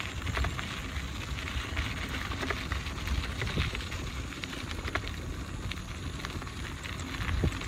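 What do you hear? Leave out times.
Outdoor ambience of wind on the microphone: an uneven low rumble under a steady hiss, with scattered light clicks and crackles.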